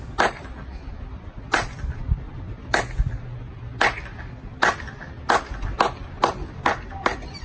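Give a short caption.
One person's slow clap: single hand claps.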